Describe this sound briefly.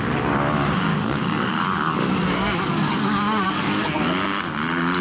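Several motocross motorcycles running on a dirt track. Their engines rev hard and ease off over and over, the overlapping pitches rising and falling as the riders accelerate, shift and pass.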